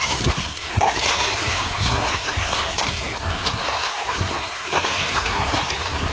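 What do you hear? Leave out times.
Two water buffalo and a wooden cart with spoked wooden wheels sloshing through mud and shallow water, with scattered splashes and knocks.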